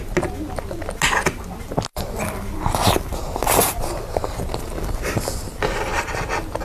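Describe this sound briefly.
Close-miked eating of a soft cream-topped dessert with a crumb topping: spoonfuls bitten and chewed with wet mouth sounds, broken by a few sharp clicks.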